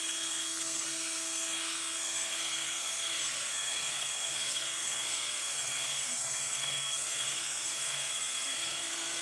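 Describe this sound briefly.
Imaco electric hand mixer running steadily, its twin wire beaters whisking eggs in a glass bowl as they are beaten until pale.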